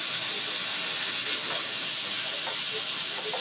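Slices of hickory-smoked ham frying in a nonstick skillet, a faint steady sizzle, with a few faint ticks near the middle.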